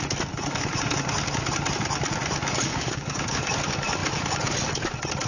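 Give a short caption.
Vintage twin-flywheel stationary engine running steadily.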